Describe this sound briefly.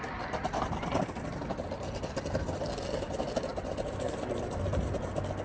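Longboard wheels rolling over a paved walkway: a continuous rumble.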